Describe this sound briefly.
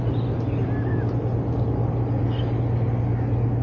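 Steady low engine drone.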